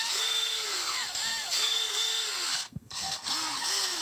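Cordless drill with a metal twist bit drilling out the plastic plug over a screw in a battery pack's plastic case, its motor whine rising and falling in pitch as speed changes under the trigger and load. It stops briefly about three seconds in, then starts again.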